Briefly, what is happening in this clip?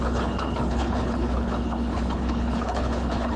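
Heavy earthmoving machines' diesel engines running steadily.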